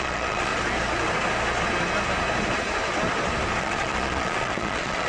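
Fire engine's engine running its water pump at a steady drone, with a thin steady whine over it.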